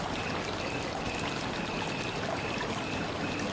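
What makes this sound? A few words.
rushing noise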